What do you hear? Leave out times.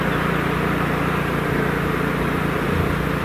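A steady low hum under a faint noisy background, holding level with no rise or fall.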